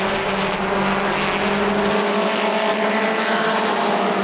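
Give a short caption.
Super truck racing engines running at speed as the trucks lap the oval, a steady engine drone with no break.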